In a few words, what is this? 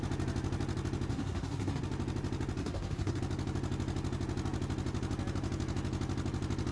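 boat engine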